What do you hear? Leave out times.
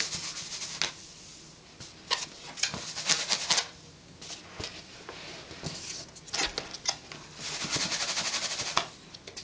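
Latex balloons rubbed briskly against hair and a sweater to charge them with static so they cling.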